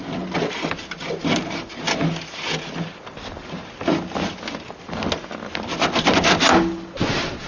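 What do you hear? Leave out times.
Axe blows chopping wood.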